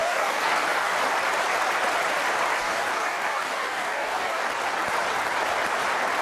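Large audience applauding, a dense and steady clapping at an even level.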